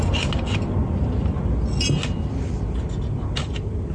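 Hands handling the hollow plastic case of a Fluke 21 multimeter, giving a few light clicks and taps, the sharpest about two seconds in.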